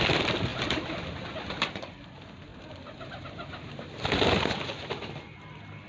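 Domestic pigeons' wings clattering as several flutter up close around the feed: a loud burst at the start lasting about a second and a half, and a second, shorter burst about four seconds in.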